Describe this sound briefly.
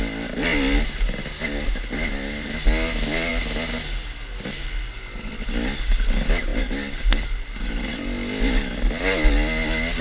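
KTM enduro dirt bike engine, heard from the rider's helmet, revving up and down again and again as it is ridden hard along a twisting woods trail. Sharp knocks and clatter from the bike hitting bumps and roots come through over a steady low rumble.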